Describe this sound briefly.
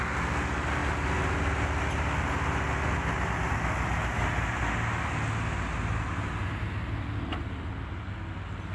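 Diesel tractor engines, a Ford in the lead, running steadily under load as the chained tractors haul a heavily loaded trolley.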